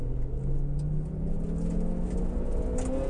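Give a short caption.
Toyota Supra MKIV's 2JZ-GTE single-turbo straight-six accelerating hard in a roll race, heard inside the cabin.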